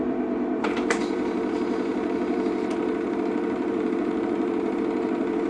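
Film projector running: a steady mechanical whirr with an even, unchanging pitch, and two sharp clicks about a second in.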